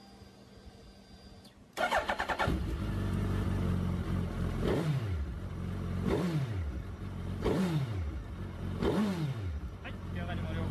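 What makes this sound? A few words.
motorcycle engine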